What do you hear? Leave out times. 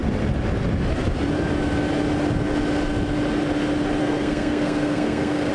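Cummins ISX diesel engine running steadily, driving the Altec crane's hydraulics as the telescopic boom is raised and extended, with a thin steady hydraulic whine over the engine.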